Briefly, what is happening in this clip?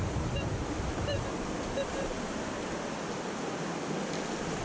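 A river rushing steadily.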